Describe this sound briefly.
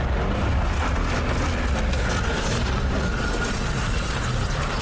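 A small Lada sedan's engine revving, its pitch rising and falling, while the rear wheels on ice tires spin on packed snow without grip.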